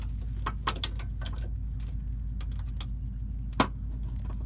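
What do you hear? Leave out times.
Irregular sharp clicks and knocks of a hand working plastic connectors and fittings at a diesel pickup's fuel filters and lift pump.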